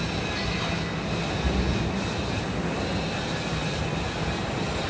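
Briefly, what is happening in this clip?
Injection moulding machine running, a steady mechanical hum and hiss.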